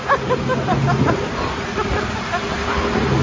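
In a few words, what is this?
boat engine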